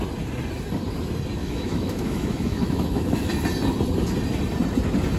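Empty coal hopper cars rolling past close at speed: a steady, loud rumble of steel wheels on rail with a clickety-clack rattle.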